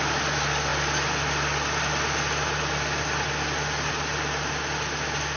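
Engine of a homemade Vietnamese rice combine harvester running steadily: a constant low drone with a noisy mechanical rush over it.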